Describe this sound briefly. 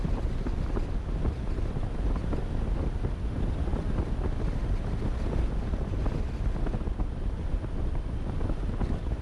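Wind buffeting the microphone of a GoPro mounted on the outside of a moving car, a steady low rumble mixed with road noise. A faint, steady high whine sits above it.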